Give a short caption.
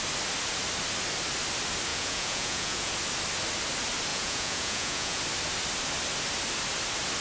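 Loud, even static hiss like white noise that never changes. It shows no engine rhythm or pump beat.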